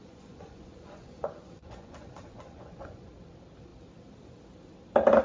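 Chef's knife mincing garlic on a wooden cutting board: light, scattered taps of the blade against the board, with a short, louder burst of chopping about four and a half seconds in.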